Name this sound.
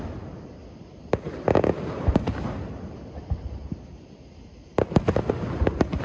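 fireworks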